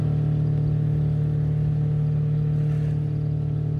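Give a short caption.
Fiat Premio's turbocharged 1.5 four-cylinder engine heard from inside the cabin, running steadily under way at a constant pitch.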